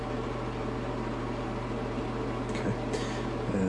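Bathroom ceiling exhaust fan running, a steady hum and rush of air, with a soft click about three seconds in.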